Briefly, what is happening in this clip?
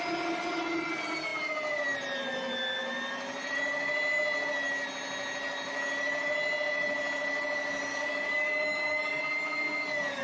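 Electric meat grinder running steadily as it minces peeled fava beans and herbs, a loud, even motor whine.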